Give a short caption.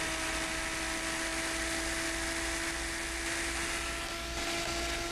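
Bedini pulse motor running with its wheel spinning at speed: a steady hum with a light whir of air noise.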